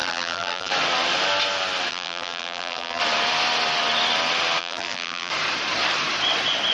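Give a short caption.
Motor vehicle engine running, its pitch rising and falling as it works.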